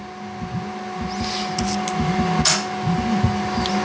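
Vibe Slick 12-inch subwoofer in a sealed MDF box playing a hip-hop track through a stretch with no deep bass, so only a quick repeating pattern of higher bass notes comes through. A brief noise is heard about two and a half seconds in.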